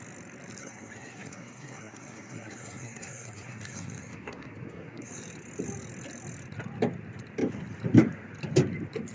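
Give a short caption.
Riding a bicycle.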